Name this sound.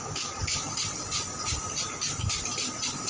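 spray bottle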